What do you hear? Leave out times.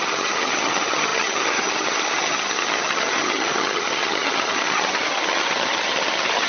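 Walter turboprop engine running steadily on a test stand, its propeller turning: a constant rushing roar with a thin high turbine whine held at one pitch throughout.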